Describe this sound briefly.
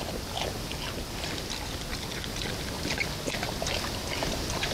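Two brown bears eating bait from a feeder box.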